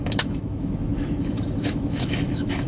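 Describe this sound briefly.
Road and engine noise heard inside a moving car's cabin.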